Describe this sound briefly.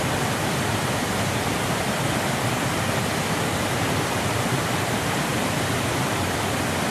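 Waterfall: a steady, even rush of falling water, mostly hiss with little low rumble.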